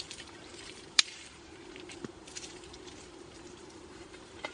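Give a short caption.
Food sizzling in a pan, a steady hiss with scattered pops and crackles.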